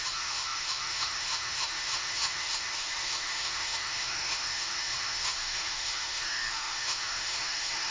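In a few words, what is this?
beard trimmer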